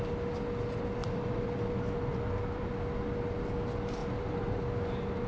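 Steady mechanical hum and low rumble with one constant mid-pitched tone, and a light click about half a second in and another near three and a half seconds in.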